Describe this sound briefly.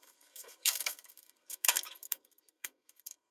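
Hand hammer striking red-hot steel on an anvil, partly through a guillotine tool, while forging a breech plug tang.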